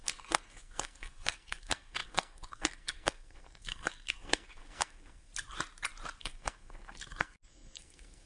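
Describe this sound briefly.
Close-up crunching and chewing of frozen ice, many sharp cracks in quick succession. First a yellow tray of basil-seed ice is chewed.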